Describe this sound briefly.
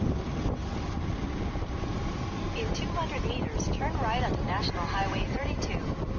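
Steady low rumble of wind and engine noise from riding on a motorbike through town traffic.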